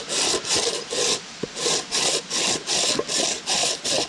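Hand-twisted boilie crusher grinding hard pop-up boilies into small pieces. It makes a rasping crunch in quick back-and-forth twists, about three or four a second.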